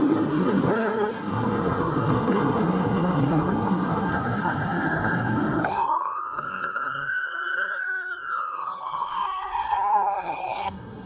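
Emergency vehicle sirens wailing as parade vehicles pass, several overlapping, with a short lower horn blast about half a second in. About halfway through, one siren rises in a single long wail and then falls back, and it cuts off suddenly near the end, leaving quieter traffic noise.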